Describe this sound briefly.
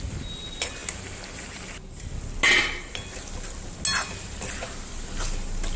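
A metal spatula stirring and scraping jackfruit curry (kathal sabzi) around a metal kadhai while the masala gravy sizzles steadily. Scattered clinks of the spatula against the pan.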